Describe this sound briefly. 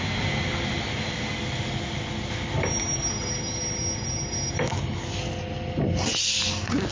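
Cabin sound of a Solaris Urbino 18 III articulated city bus on the move: a steady rumble of engine and road with scattered rattles and clicks.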